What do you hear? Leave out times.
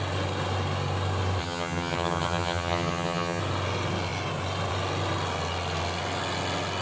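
Belarus tractor's diesel engine working hard to pull a loaded sugarcane trolley.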